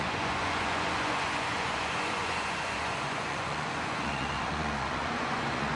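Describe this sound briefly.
JR Shikoku KiHa 185 diesel railcar hauling the Anpanman Torokko trolley car past at low speed: its diesel engine runs steadily under load over the noise of the wheels on the rails.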